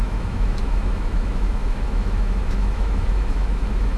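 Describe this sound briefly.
Steady low rumble of a car driving at road speed, with tyre, road and engine noise heard from inside the cabin.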